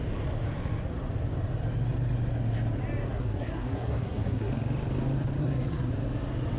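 Suzuki GS motorcycle engine running steadily at low revs through its exhaust, which has been modified to sound louder.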